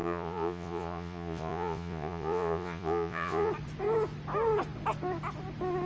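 Young mini goldendoodle puppies squeaking and whimpering: a run of short, high squeals that rise and fall in pitch, loudest about two and a half to four and a half seconds in.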